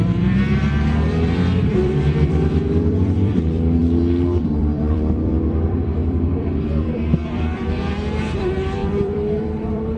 Unit 3 Within Snetterton Circuit, W Harling Rd, Norwich, United Kingdom - BSB 2001 ... Superbikes ... warm-up ...
BSB 2001 ... Superbikes ... warm up ... one point stereo mic to minidisk ... commentary ... sort of ...